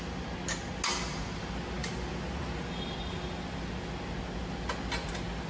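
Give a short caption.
Sharp metallic clinks and scrapes as a long tubular dB killer is handled and pushed into a motorcycle exhaust silencer's outlet, about half a dozen spread out, over a steady low hum.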